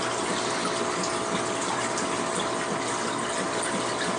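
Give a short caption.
Aquarium filter running: a steady trickle and splash of water with a steady motor hum.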